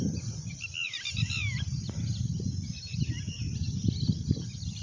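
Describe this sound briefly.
Many birds calling at once, a steady chorus of short, high chirps that overlap.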